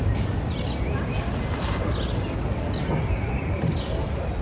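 Outdoor riverside ambience: a steady low rumble with small birds chirping every so often.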